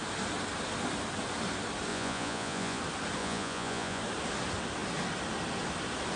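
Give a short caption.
Claas Lexion 760 TerraTrac combine harvester cutting standing maize with a 10-row corn header: a loud, steady din of engine and threshing machinery with a faint low hum.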